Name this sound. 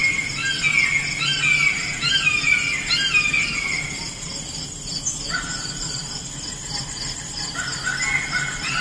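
birds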